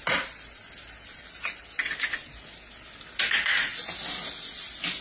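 Eggs frying in butter in a nonstick skillet, with sharp knocks and taps as another egg is cracked into the pan; from about four seconds in, a steady high sizzle.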